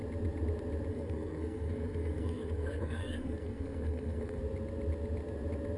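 Volkswagen Golf GTI's engine and road noise heard from inside the cabin, running steadily at low speed. About four seconds in, the engine note begins to rise as the car starts to pick up speed again.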